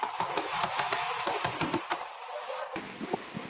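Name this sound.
wooden panel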